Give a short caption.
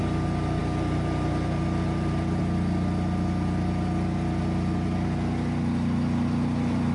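A couple of sharp clicks.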